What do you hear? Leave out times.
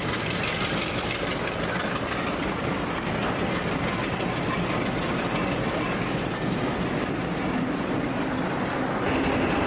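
Class 33 diesel locomotive passing close by with a train of coaches, its engine running steadily under the wheel noise, with the wheels clicking over rail joints.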